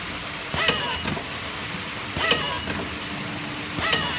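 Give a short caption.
Automatic rotary bottle filling and capping machine running in its cycle.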